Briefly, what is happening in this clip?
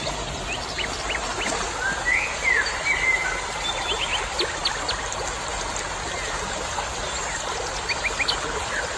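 Shallow stream running over stones with birds calling.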